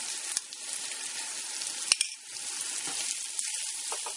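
Chopped onion and tomato frying in vegetable oil in a pan, with a steady sizzle, as curry paste is spooned in and stirred. There is a single sharp clink about two seconds in.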